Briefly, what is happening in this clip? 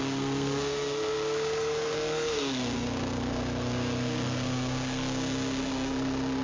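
VW Rabbit's 1.6-litre turbodiesel engine heard at the intake, accelerating through the gears: the engine note climbs, breaks off at the shifts and steps to a new pitch.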